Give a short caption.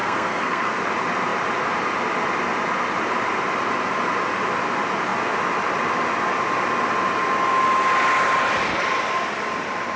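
Rade Končar three-phase motor of an AC-DC motor-generator converter set running.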